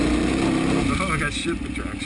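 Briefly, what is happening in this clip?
KTM 990 Adventure's V-twin engine pulling at low revs over rocky ground, the revs rising and falling.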